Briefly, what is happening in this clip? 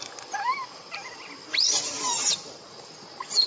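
Baby macaque giving short, high squeaks and peeps over and over, each a quick slide up or down in pitch.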